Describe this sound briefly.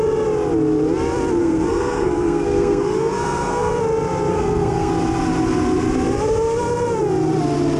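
FPV quadcopter's electric motors and propellers whining, the pitch swooping up and down constantly with the throttle.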